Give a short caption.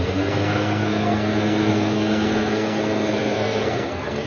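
Gas-powered backpack leaf blower running steadily, its engine pitch rising and dipping as the throttle is worked.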